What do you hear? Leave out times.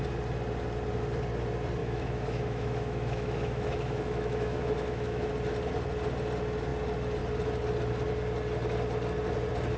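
A John Deere compact tractor's diesel engine running steadily under load, driving a rear PTO rotary tiller through the soil.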